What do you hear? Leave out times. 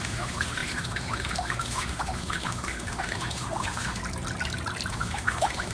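Water trickling and splashing steadily into a small tub pond from a fountain or waterfall outlet, as a dense patter of small drips, over a low steady hum.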